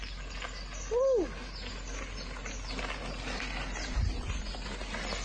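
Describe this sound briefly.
Tropical forest ambience: a steady hiss of insects and birds with scattered faint ticks and a few low bumps.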